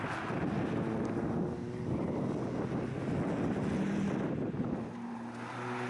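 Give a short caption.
Nissan Sunny hatchback's engine revving hard and falling back again and again as it is driven fast through the track's turns, its pitch climbing through each gear and dropping at the shifts, with bursts of tyre noise.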